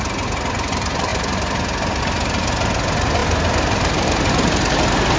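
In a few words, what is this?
diesel locomotive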